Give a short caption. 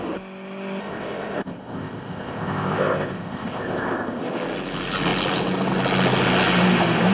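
Film soundtrack of a Lotus Esprit sports car's engine revving hard, its pitch climbing and falling with the gears, under heavy road noise. A helicopter is mixed in at times.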